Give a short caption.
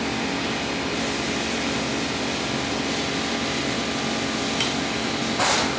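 Steady mechanical hum with a few fixed tones in it, like a fan or ventilation unit running.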